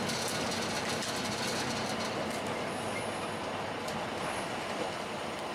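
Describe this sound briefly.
Ride noise inside a 2002 Blue Bird CS transit bus under way: its Cummins ISC diesel engine running steadily, with road noise and occasional clicks and rattles from the cabin.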